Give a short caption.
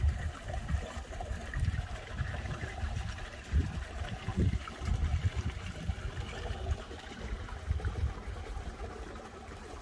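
Water trickling steadily in a koi pond.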